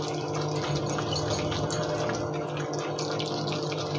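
Thick paneer and pea gravy simmering in a steel kadhai, bubbling steadily with small scattered pops, over a steady low hum.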